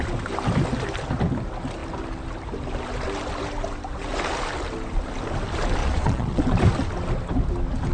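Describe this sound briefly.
Layered water ambience of waves and wind around a boat moored at a dock, with occasional light knocks. A faint ukulele tune plays a little way off.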